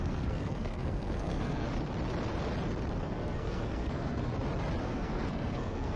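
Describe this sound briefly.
Steady rushing wind and road noise of a car driving at speed on a wet motorway in heavy rain, with no thunder heard.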